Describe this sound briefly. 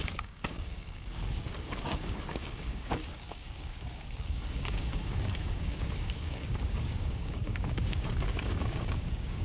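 Wind rushing over a GoPro's microphone during a fast downhill mountain-bike descent, with the tyres on dirt and rock and the Nukeproof Mega 290's chain and frame rattling and clattering continuously over rough ground.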